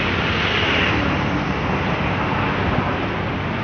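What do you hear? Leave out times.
Road traffic passing close by.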